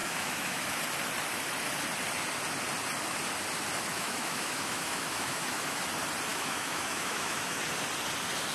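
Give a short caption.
A small waterfall and cascading creek pouring over rock ledges: a steady rushing hiss of falling water.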